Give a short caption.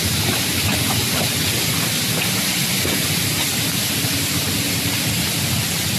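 Steady high hiss of tropical forest background, with a few faint scuffs of footsteps on a rocky trail.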